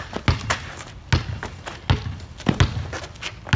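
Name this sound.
basketball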